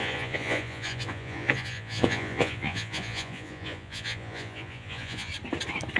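Felt-tip marker writing numbers on paper: faint, short scratching strokes and a few light taps, over a steady low hum.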